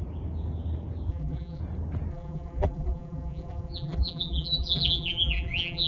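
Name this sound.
songbird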